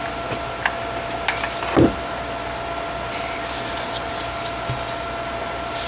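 A few small clicks, then one sharp knock about one and a half seconds in as the hot glue gun is set down on the tabletop. Soft rustling follows as the ribbon turtle is handled and pressed, over a faint steady hum.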